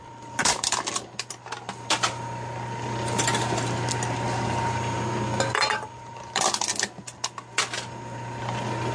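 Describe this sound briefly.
Homemade electric can crusher running: the motor hums steadily as it drives a flywheel, connecting rod and wooden piston in a PVC cylinder.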